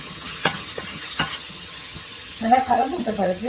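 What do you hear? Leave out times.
Vegetables in masala sizzling in the steel inner pot of an electric pressure cooker as a wooden spatula stirs them.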